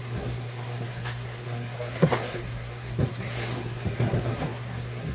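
A few sharp knocks and clatters of objects being handled, the loudest about one and a half seconds in and a quick run of them around three and a half seconds in, over a steady low machine hum.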